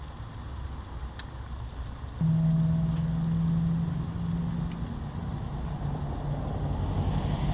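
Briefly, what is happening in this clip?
Low rumbling outdoor noise.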